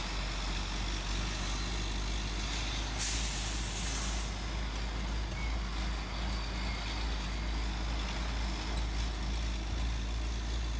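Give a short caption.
Cabover dump truck's Detroit 12.7 diesel engine running steadily on the road, with a high whine that rises and falls.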